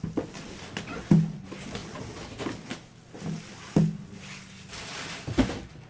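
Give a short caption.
A shrink-wrapped cardboard box being unwrapped and opened by hand: plastic wrap tearing and crinkling, cardboard flaps rustling, and scattered knocks of the box against the table.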